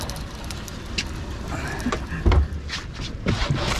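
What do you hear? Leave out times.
Wind and water noise on an open fishing boat at sea.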